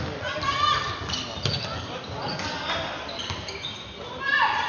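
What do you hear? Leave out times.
Handball match sounds in an echoing sports hall: the ball bouncing on the court and players' shouts and calls.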